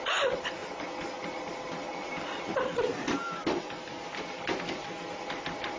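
Treadmill motor running with a steady mechanical whine. A short, loud vocal cry comes about half a second in, and a few sharp clicks and brief pitched calls come around two and a half to three and a half seconds in.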